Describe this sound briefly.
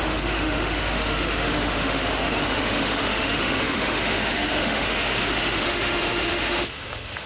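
Diesel engine of a Thaco Forland FD950 truck running steadily.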